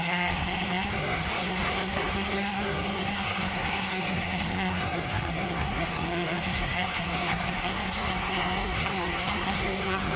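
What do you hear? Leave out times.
Electric motors and propellers of an FPV quadcopter, picked up by its onboard camera.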